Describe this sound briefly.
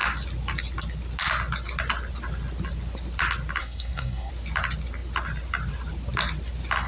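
A dog eating from a plastic bowl: faint, irregular crunching and clicking as it chews, with a few louder clicks scattered among them.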